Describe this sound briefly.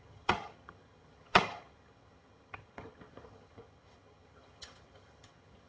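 Metal spoon knocking against a plastic mixing bowl and a metal muffin tin while scooping cupcake batter into paper liners.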